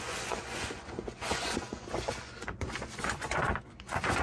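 Paper envelope being handled, rustling and crinkling in short strokes, with a louder cluster of crinkles near the end.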